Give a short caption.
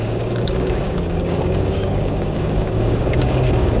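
A truck's engine heard from inside the cab, running at a steady low speed while driving a rough dirt trail, with light rattles and knocks from the cab.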